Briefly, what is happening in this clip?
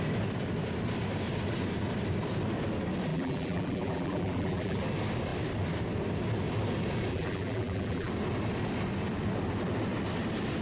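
A train rolling past on the track, its wheels running steadily over the rails.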